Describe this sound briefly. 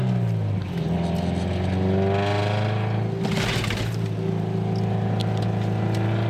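A small car's four-cylinder engine heard from inside the cabin, revving up and down as it is driven hard on a dirt road.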